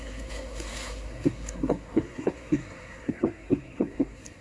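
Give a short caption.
A quick run of about a dozen short taps on a cardboard box of Borax powder as it is shaken and tipped into a plastic tub, over a low steady background rumble.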